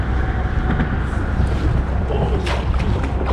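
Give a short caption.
Wind buffeting the microphone in a steady rumble.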